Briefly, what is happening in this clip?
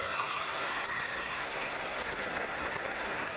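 Spectators clapping in applause around a badminton court, as a rally ends.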